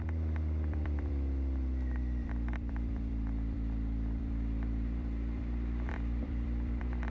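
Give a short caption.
Car engine running steadily under way on a snow-covered road, heard from inside the car.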